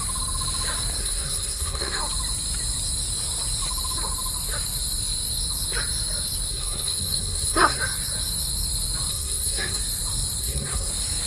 Xiaopingding, Tamsui Dist., New Taipei City - Frog and Birds
Next to the pool, Frog calls, Insect sounds, Birds singing, Binaural recordings, Sony PCM D50 + Soundman OKM II